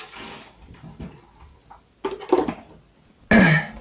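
Soft rustling and a few scattered knocks, then one loud, sharp bang about three and a half seconds in.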